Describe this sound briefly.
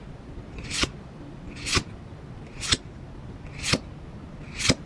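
Playing cards being handled.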